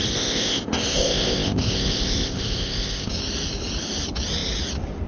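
Aerosol spray-paint can hissing as paint is sprayed in long sweeping strokes to fill in a wall piece. The hiss wavers in tone, breaks off briefly about once a second between strokes, and stops shortly before the end.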